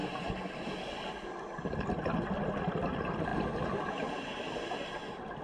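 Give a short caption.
A scuba diver's regulator breathing underwater.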